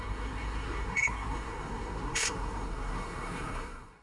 Sollefteå, Sverige - Posting a letter
On the World Listening Day of 2012 - 18th july 2012. From a soundwalk in Sollefteå, Sweden. Dropping a letter in the mailbox opposite the beer brewery in Sollefteå, then taking a picture of the same. WLD